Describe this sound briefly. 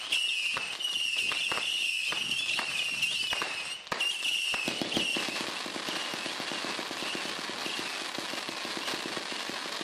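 Consumer fireworks going off.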